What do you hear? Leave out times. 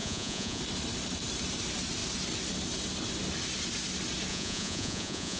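BR Standard Class 4MT 4-6-0 steam locomotive 75014 pulling away from a standstill: slow, widely spaced exhaust beats and the hiss of steam from its open cylinder drain cocks, with a steady low hum underneath.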